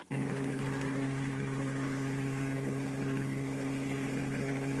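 Small piston helicopter running at a steady pitch: an unchanging hum with a strong low tone and its overtones. It starts abruptly at a cut.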